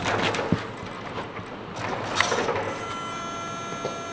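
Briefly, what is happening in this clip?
Radio-controlled King Hauler dump truck's electric drive and gearbox as the truck creeps along.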